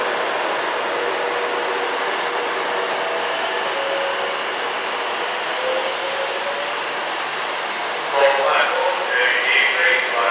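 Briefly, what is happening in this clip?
Virgin Trains Class 390 Pendolino electric train standing at a platform and pulling out, with a steady electrical hum throughout.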